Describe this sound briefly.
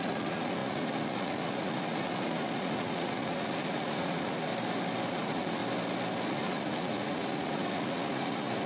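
Manual metal lathe running steadily, its drive and gearing giving an even hum of several steady tones.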